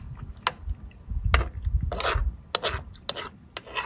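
A spoon clicking and scraping against a bowl as chili is eaten: two sharp clicks in the first second, then several short rasping scrapes.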